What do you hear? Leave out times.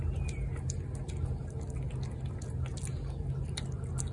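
A feral cat chewing and smacking on soft food, heard as many faint, irregular wet clicks, over a steady low hum.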